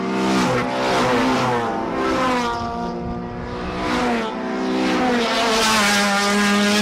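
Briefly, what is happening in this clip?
A Honda Civic's engine accelerating hard down the strip, revving up with its pitch climbing and dropping back at each upshift, several times over.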